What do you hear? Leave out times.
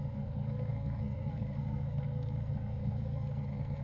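A small motor pushing a fishing kayak drones steadily, with water and hull rumble underneath.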